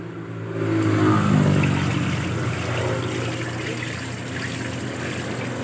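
Top-loading washing machine running its wash cycle: the motor hums steadily while the tub swirls the clothes through the water, with churning and sloshing. The motor gets louder about a second in as the tub spins hard, then holds steady.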